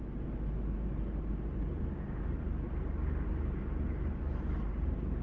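Steady cabin noise of a car idling: a low engine rumble under an even hiss.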